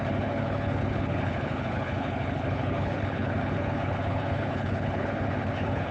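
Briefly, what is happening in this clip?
Small gasoline engine of a Frontier OS23 portable bandsaw mill running steadily at idle, with an even hum and no change in speed.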